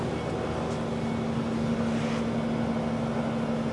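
Steady room hum from air handling: one low constant tone over a soft even hiss.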